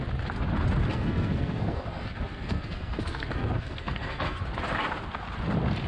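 Mountain bike riding down a rough trail: heavy wind rumble on the microphone with the bike rattling and knocking over the ground in quick, irregular clicks.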